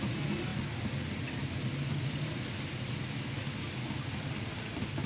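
Steady hiss of a busy roadside food stall over a low, constant motor-like hum, with no distinct events.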